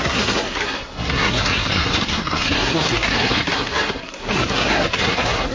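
Wind buffeting the microphone of a skier's camera, mixed with skis hissing through soft snow on a downhill run. The noise dips briefly about a second in and again just past four seconds.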